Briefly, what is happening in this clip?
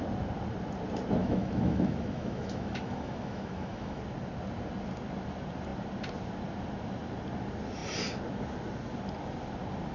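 Shinkansen train sound: a steady low rumble with a faint hum, broken by scattered clicks and a few louder knocks.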